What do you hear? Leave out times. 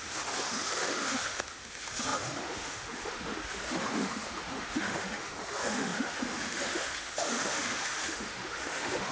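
Waves lapping and splashing against a reservoir shore, a continuous rush of water that swells and falls irregularly.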